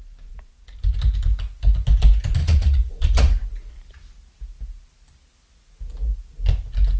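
Typing on a computer keyboard: quick runs of key clicks with a dull thud under each stroke, stopping for about two seconds midway, then more keystrokes as a terminal command is typed in.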